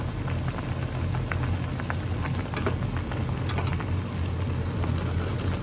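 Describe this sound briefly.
Instant ramen broth boiling in a thin aluminium pot: an even crackling bubble with many small pops, over a steady low hum.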